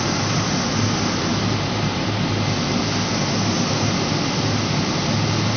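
High-frequency vacuum wood dryer running: a steady, even machine noise with a constant low hum underneath.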